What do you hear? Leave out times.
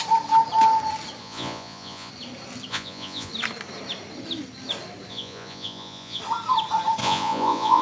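Baby chicks peeping rapidly and almost without pause.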